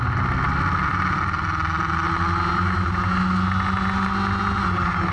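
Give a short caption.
HPI Baja 5B RC buggy's small two-stroke petrol engine running under load, heard close-up from a camera mounted on the car. Its pitch climbs and falls several times as the throttle opens and closes, with long stretches at a low, steady pitch in between.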